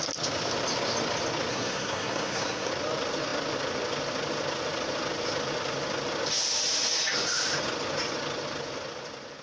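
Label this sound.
truck crushing laptops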